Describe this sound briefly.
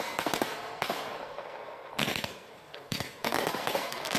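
Star Shooters Gray Wolf display box, a 120-shot fireworks cake, firing a rapid string of sharp shots and bursts.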